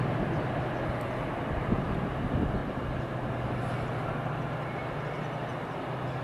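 Distant freight train passing, its locomotives giving a steady low engine drone over a continuous hiss.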